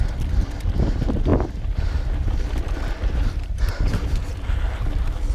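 Wind buffeting the microphone over the rattle and clatter of a mountain bike riding downhill on a dirt singletrack, with many small knocks from the bumps in the trail.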